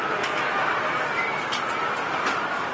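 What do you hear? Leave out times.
Busy street-food stall ambience: a steady hiss, the chatter of voices in the background, and scattered sharp clicks of metal tongs on the grill trays.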